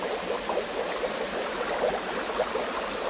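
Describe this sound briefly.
Bath water bubbling steadily: a dense, continuous run of small gurgles and bubble pops over an even watery hiss.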